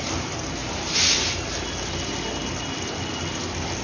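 Onion-and-cream curry gravy simmering in a steel pan on a gas stove: a soft, steady bubbling hiss over a low hum, with a brief brighter hiss about a second in.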